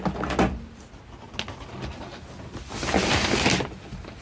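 Paper rustling as a hand slides across large sheets of pattern-drafting paper, loudest for a moment a little after three seconds in, with a few light knocks and clicks from a marker being picked up earlier.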